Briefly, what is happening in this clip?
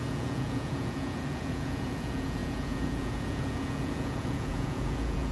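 Hankook Protec 9-NC heavy CNC lathe running with a steady hum as its spindle turns the finished workpiece, with a faint high whine.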